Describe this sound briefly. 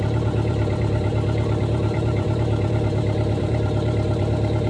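Truck engine running steadily: an even, deep drone with a regular throb that does not change.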